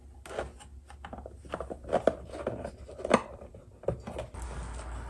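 Hands handling wires and a plastic fuse-and-relay power box on a workbench: irregular small clicks, taps and rustles of plastic and wire. Near the end a steady hiss comes in.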